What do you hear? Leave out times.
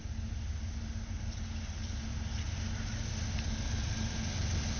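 Union Pacific diesel-electric freight locomotives running under power as they approach and pass close by, a steady low engine drone growing louder.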